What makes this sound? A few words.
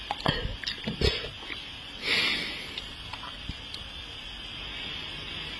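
mouth sounds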